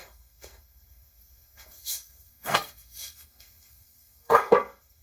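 Light knocks of a wooden board and a masked engine cylinder head being handled on a shop stool, then two loud knocks in quick succession near the end as the heavy head is set down on the board.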